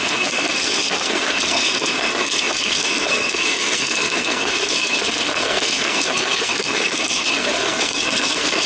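Electric hand mixer running steadily, its beaters creaming margarine and sugar in a bowl, with a faint constant whine from the motor. It is switched off and cuts out suddenly near the end.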